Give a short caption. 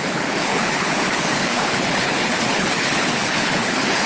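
Whitewater of a standing river wave, churning and rushing steadily at a constant loud level.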